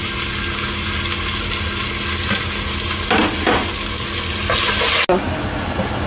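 Sliced onions sizzling as they fry in hot oil in a steel pot, stirred with a wooden spatula, with two short squeaks about halfway through. Past the middle the sizzle drops abruptly to a quieter, steady frying hiss.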